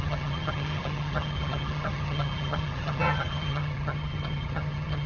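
A truck's diesel engine running steadily while the truck reverses, with its reversing alarm giving a high beep about once a second. A faint regular ticking runs underneath, and one short chirp comes a little past the middle.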